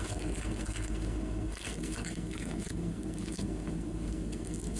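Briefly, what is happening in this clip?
Glossy slime with small beads mixed in being squeezed, stretched and poked by hand, giving sticky clicks, pops and crackling.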